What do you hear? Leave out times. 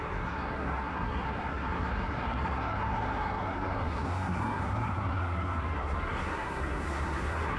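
Steady outdoor background noise with a low rumble.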